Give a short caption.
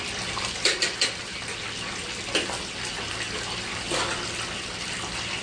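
Batter-coated octopus pieces deep-frying in a commercial fryer: a steady sizzling hiss of bubbling oil over a low hum.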